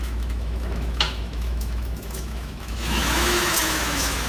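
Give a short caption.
Rats scrabbling and scratching on wood and glass, heard as three long scraping, rustling swells.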